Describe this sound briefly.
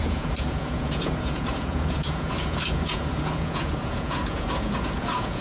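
Brush strokes rubbing and scrubbing across a painting surface.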